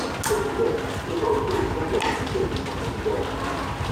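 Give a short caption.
Gear selector and shafts of a small three-speed reduction gearbox with a built-in hydraulic dump pump being worked by hand: about ten sharp metallic clicks and clunks at irregular intervals as it is shifted.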